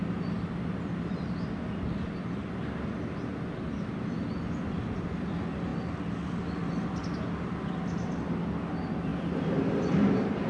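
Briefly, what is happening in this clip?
Steady low drone of a passing gut ship's diesel engine over a haze of background noise, with faint small-bird chirps.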